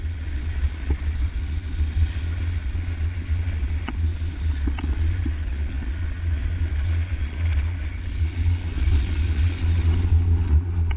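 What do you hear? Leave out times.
Wind buffeting the camera microphone in a steady low rumble, over the hiss and scrape of a snowboard sliding across ice, with scattered sharp clicks.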